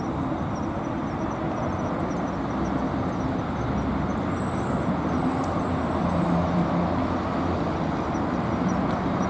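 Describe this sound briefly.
A cat eating dry kibble from a plastic tray, over a steady low rumble of background noise.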